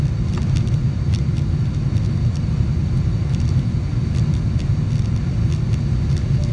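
Steady low rumble inside the cabin of a Boeing 777-200ER climbing after takeoff: engine and airflow noise heard from a window seat over the wing, with a few faint light ticks.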